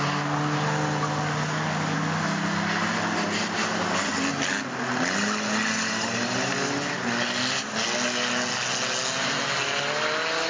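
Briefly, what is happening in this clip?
Small four-cylinder engines of Nissan Micra banger race cars revving hard as they accelerate round the track.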